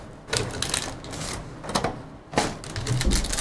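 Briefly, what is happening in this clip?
A trading-card hobby box and a card pack being opened by hand: irregular short bursts of cardboard scraping and wrapper crinkling and tearing.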